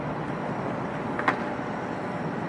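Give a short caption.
City traffic noise: a steady wash of passing cars and buses on the surrounding roadway.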